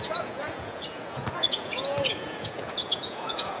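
A basketball being dribbled on a hardwood court, with short sneaker squeaks, over the steady murmur of an arena crowd.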